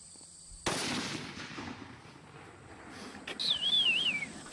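A single rifle shot about a second in, its report rolling away over the next two seconds. Near the end a loud, high whistle wavers and falls in pitch.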